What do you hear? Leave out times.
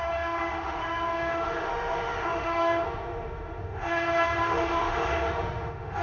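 A train sounding its horn in three long, steady blasts over the low rumble of the train running.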